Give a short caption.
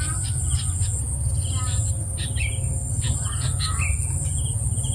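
Outdoor ambience: scattered bird chirps over a steady high-pitched drone and a low rumble.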